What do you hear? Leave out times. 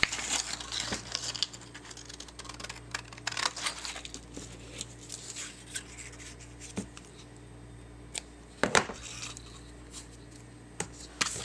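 Printed paper strips being handled, torn and cut with scissors.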